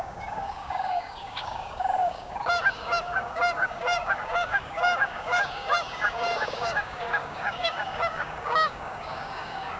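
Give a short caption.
Sandhill cranes calling.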